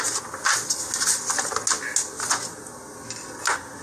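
Irregular light clicks and taps of a hobby knife and ruler on paper, about nine in all, the loudest near the end.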